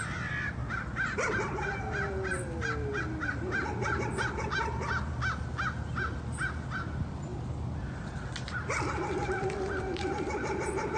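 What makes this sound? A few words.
dog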